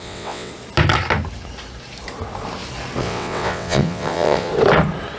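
Clear plastic storage tubs being handled and moved about on a counter: a few separate knocks and clunks with rustling between them.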